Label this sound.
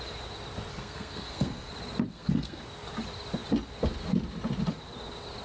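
hatchet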